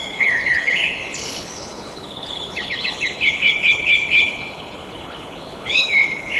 Fläsch, Schweiz - Abendstimmung Nachtigall
Im Hintergrund wird das Rauschen des Rheins von einer Felswand reflektiert.
Vilters-Wangs, Switzerland